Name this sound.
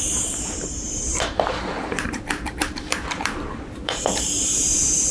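scissors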